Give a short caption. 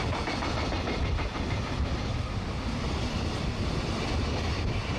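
Long container freight train hauled by an EF210 electric locomotive rolling past at about 60 km/h.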